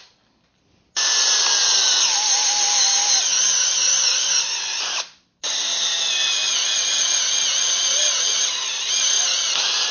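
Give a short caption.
Skil cordless drill with a spade bit boring holes through a wooden board, its motor whining under load with a wavering pitch. The drilling comes in three runs, each cut off abruptly by a short dead-silent gap.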